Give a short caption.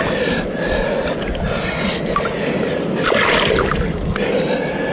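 Shallow rock-pool water sloshing and splashing around a gloved hand groping under submerged rocks and kelp.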